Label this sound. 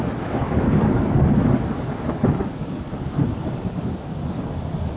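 thunderstorm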